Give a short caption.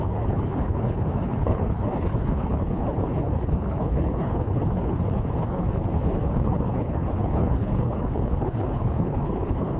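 Steady rush of wind and road noise from an open-cockpit Ariel Atom cruising at freeway speed, with wind buffeting the exposed camera microphone and no distinct engine note standing out.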